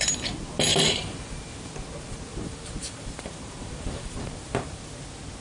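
Handling noises at a cake-decorating mat: a few light clicks, then one short, loud clink about a second in as the metal fondant cutting wheel is put down, followed by faint taps and one more click near the end.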